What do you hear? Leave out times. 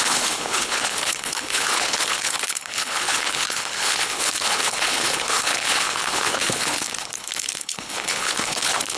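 A handful of fine dry twigs crackling and snapping as gloved hands crunch and squeeze them into a bundle: a dense run of small cracks and rustles.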